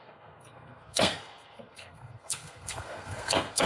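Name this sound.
pistol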